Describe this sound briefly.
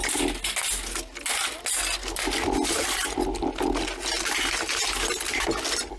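Scraps of sheet steel clattering and clinking as a push broom shoves them across the trailer floor and out the back, with the broom scraping over the boards.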